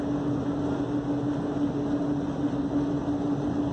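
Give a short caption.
Inside a DFW Skylink people-mover car (Bombardier Innovia APM 200) as it runs.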